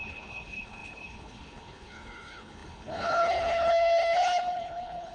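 Steam locomotive whistle blowing a long blast with a hiss of steam, starting suddenly about three seconds in. It is loudest for about a second and a half, then sounds on more quietly. It signals the train's departure.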